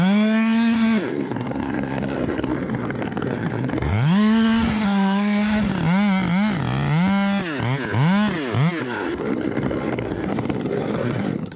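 Two-stroke chainsaw cutting maple limbs in two runs at full throttle, dropping to idle between them. In the second cut the engine note dips and recovers several times as the chain loads in the wood. The sound cuts off suddenly near the end.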